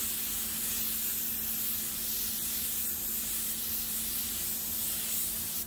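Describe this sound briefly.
Paint spray gun hissing steadily as it sprays paint onto a car body.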